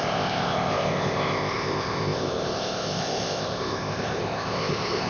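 Kitchen blowtorch burning with a steady, even roar as its flame browns slices of cheese.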